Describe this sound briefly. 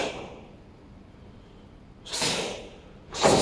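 A karateka's sharp, forceful exhalations through the mouth and nose, one with each technique of the Seisan kata.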